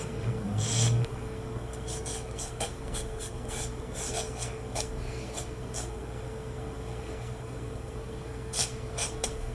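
Felt-tip marker drawing on paper: many short scratchy strokes as lines are inked, with a brief louder rustle about a second in, over a steady low hum.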